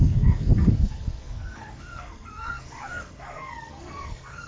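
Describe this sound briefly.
Young puppies whimpering and yipping.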